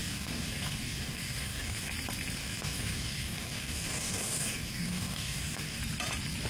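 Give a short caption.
Close-up eating sounds of grilled meat being chewed: a steady crackly hiss with scattered sharp clicks and smacks.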